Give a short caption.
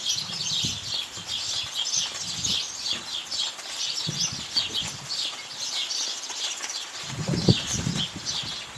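Blue tit nestlings begging for food inside a wooden nest box.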